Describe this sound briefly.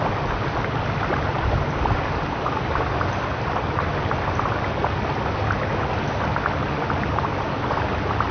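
Steady rushing outdoor background noise.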